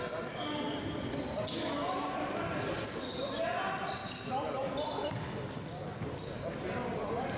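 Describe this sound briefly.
Basketball game in a large gym: a ball bouncing on a hardwood court, with players' shouted calls throughout, echoing in the hall.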